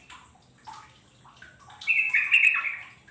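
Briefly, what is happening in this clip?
Yellow-vented bulbul (trucukan) singing.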